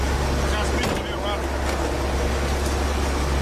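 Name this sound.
van engine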